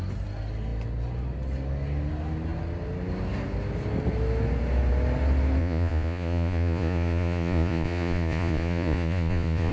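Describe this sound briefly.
BMW E46 328i's 2.8-litre straight-six heard from inside the cabin while driving, over road noise.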